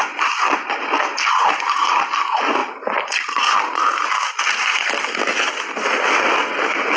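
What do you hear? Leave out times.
Refrozen block ice being bitten and chewed close to a clip-on microphone.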